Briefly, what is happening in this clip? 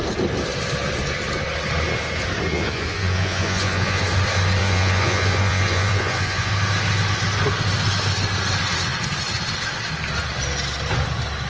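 New Holland T8020 tractor's diesel engine running steadily with a low drone while pulling a forage loading wagon over the field.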